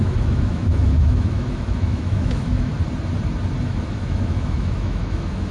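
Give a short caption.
Inside the cabin of a Hyundai HB20 1.6 automatic on the move: a steady low rumble of engine and road noise.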